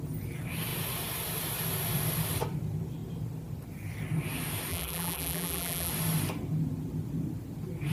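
Hiss of an e-cigarette drag through a rebuildable atomizer's dragon coil as it fires, three draws of about two seconds each: about half a second in, near the middle, and about seven and a half seconds in. Quieter pauses come between them as the vapour is blown out. A steady low hum sounds underneath.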